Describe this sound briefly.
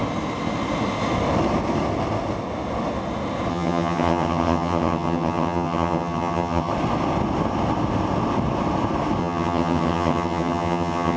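Homemade electric jet engine running steadily and loudly: a brushless electric motor spins a centrifugal compressor, and kerosene burns in the combustion chamber.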